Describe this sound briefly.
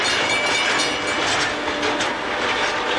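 Conrail freight train passing close by: its diesel locomotives run past with a steady rumble.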